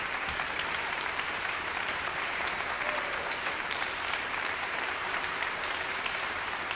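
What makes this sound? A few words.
audience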